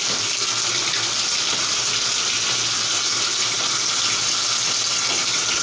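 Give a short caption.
Bathroom sink tap running steadily, water pouring into the basin for rinsing the razor.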